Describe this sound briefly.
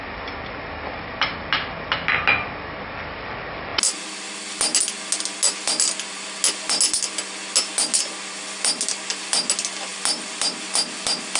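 Scattered clanks and short ringing taps of steel tools.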